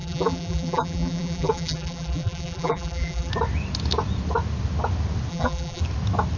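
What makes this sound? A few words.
chicken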